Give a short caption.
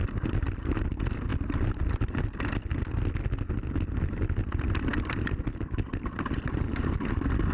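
Quad bike (ATV) engine running while riding over a gravel track: a dense, loud low rumble with frequent clicks and rattles.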